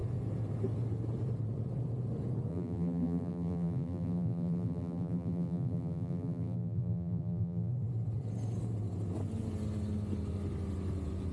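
BMW R1200 GSA's boxer-twin engine running steadily under way, its pitch climbing near the end as the throttle opens.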